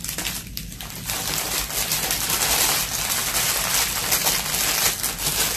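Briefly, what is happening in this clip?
Cellophane and clear plastic packaging crinkling continuously as it is handled and unwrapped.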